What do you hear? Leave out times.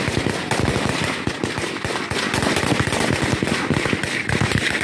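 Sustained automatic gunfire in a firefight.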